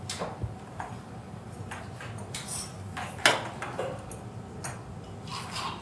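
Metal surgical instruments clinking and clicking against each other, a handful of sharp separate clicks with the loudest about three seconds in, over the steady hum of the operating theatre.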